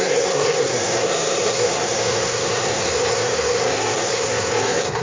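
Lifted mud truck's engine held at high revs at full throttle in deep mud, with a steady high note that dips slightly about half a second in and cuts off near the end.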